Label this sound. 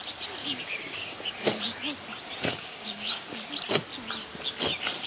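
hoe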